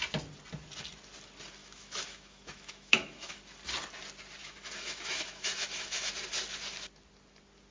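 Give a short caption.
Small parts being handled on a workbench: irregular clicks and clinks of small metal parts against a plastic parts box and the bench top, mixed with rustling of a shop rag and paper towels.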